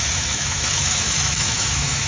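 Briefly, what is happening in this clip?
Charcoal briquettes burning in a grill: a steady hiss with scattered crackles and pops.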